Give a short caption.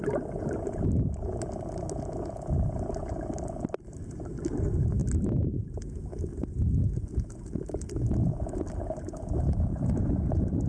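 Underwater water noise recorded below the surface: continuous gurgling and bubbling with a low hum.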